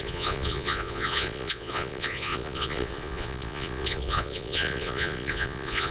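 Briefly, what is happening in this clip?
Thick, fluffy freezer frost, grown with a humidifier, being pressed and crushed close up: dense squeaky crunching and crackling without a break.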